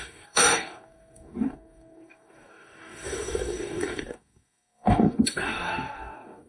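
A man slurps a drink from a ceramic mug for about a second, then sets the mug down on the table with a sharp knock and lets out a long breath.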